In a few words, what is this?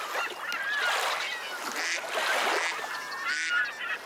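waterfowl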